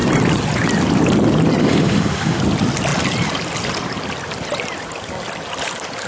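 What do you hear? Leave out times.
Heavy rain falling on a sailboat's deckhouse roof and windows, heard from inside: a loud, dense, steady hiss.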